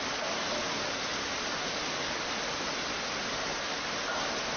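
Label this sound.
rain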